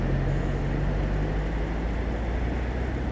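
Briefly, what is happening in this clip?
Car engine and road noise from a moving car: a steady low hum that slowly gets quieter.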